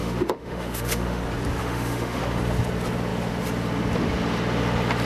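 Sportfishing boat's engine running steadily at low revs, a constant low hum, with wind and water noise over it.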